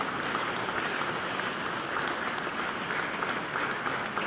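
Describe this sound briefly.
A church congregation and clergy applauding.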